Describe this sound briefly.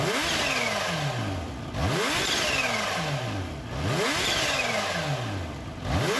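Kawasaki Ninja H2's supercharged 998 cc inline-four idling.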